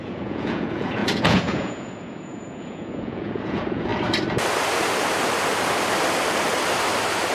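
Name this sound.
naval gun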